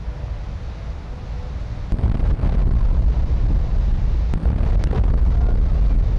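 Aerial firework shells bursting overhead: a sudden loud boom about two seconds in, and another about two seconds later, each followed by rumbling echo. Before the first boom there is a steady low rumble.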